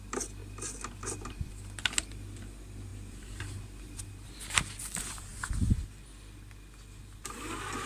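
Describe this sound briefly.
Clicks, knocks and rustles of hands on a DVD player's open disc tray and the disc in it.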